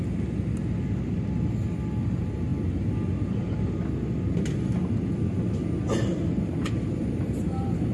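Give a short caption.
Airliner cabin noise during landing, heard from a window seat: a steady rumble of engines and airflow with a faint whine slowly falling in pitch.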